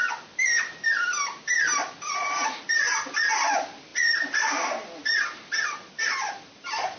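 High-pitched puppy whimpering: short cries, each falling in pitch, come about two or three a second and fade near the end.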